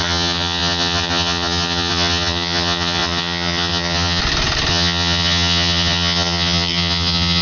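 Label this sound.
tractor engine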